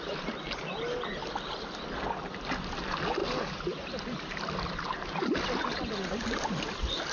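A hooked fish splashing and thrashing in shallow water at the river's edge over the steady rush of the flowing river, with one louder thump about five and a half seconds in.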